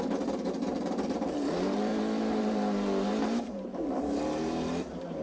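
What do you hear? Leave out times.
Race car engine accelerating hard, its pitch climbing steadily.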